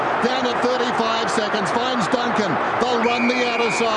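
Packed football stadium crowd, a steady roar of many voices during tense late play, with a steady high whistle-like tone in the last second.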